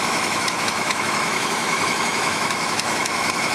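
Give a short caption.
Lincoln SA-250 welder-generator's diesel engine running.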